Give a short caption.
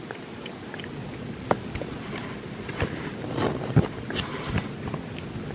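A cat licking and chewing turkey off a plastic spoon: scattered small wet clicks.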